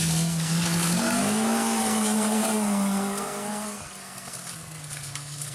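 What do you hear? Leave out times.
Rally car engine running hard at high revs along a gravel stage.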